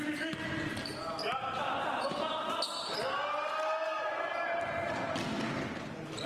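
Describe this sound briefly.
A basketball bouncing on a gym floor amid indistinct players' voices and calls, echoing in a large gymnasium.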